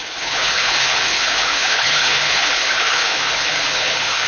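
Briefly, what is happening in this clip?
Nissan car engine idling steadily while it warms up.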